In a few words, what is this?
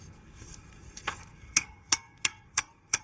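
tool tapping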